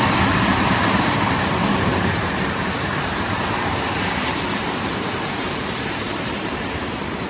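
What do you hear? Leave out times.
Marx tinplate toy trains running on tubular O-gauge track: a steady rumble of metal wheels and motors on the tin rails.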